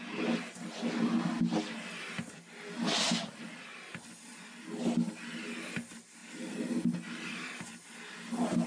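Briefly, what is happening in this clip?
Hand air pump inflating a large latex balloon.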